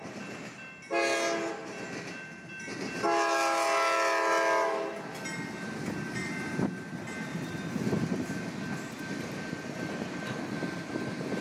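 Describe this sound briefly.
Norfolk Southern diesel locomotive's air horn blowing.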